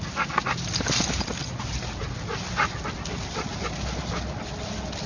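Dog panting and sniffing in runs of quick short puffs, with a louder scratchy burst about a second in.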